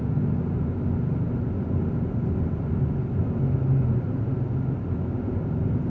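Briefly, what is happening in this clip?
A car driving along a road, heard from inside the cabin: a steady low hum of engine and tyres.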